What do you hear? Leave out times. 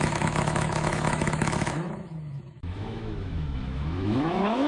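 Audi RS5 with a swapped-in VR6 engine revving hard while doing burnouts, the tyres spinning.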